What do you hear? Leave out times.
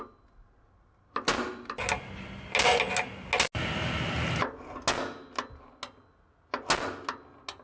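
Scattered sharp clicks and knocks from handling a bar clamp and hand tools on a radiator bracket.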